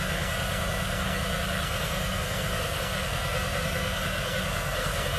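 Volkswagen Beetle 1.8 turbo engine cranking on the starter motor at about 250–300 rpm without starting, a steady even rhythm that stops near the end: the car's crank-no-start fault.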